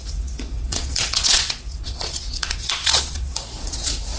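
Sealed wrapper of a pregnancy test strip being torn open and crinkled by gloved hands, in irregular short crackles.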